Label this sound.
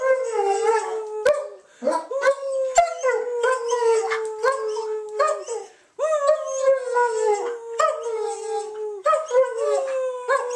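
dog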